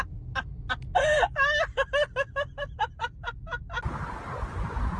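A rapid run of short, pitched clucking calls, about five a second, over a low rumble; they stop suddenly about four seconds in. Wind noise on the microphone follows.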